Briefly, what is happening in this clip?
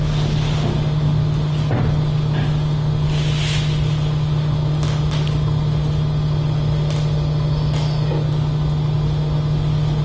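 A steady low hum with a few sharp knocks.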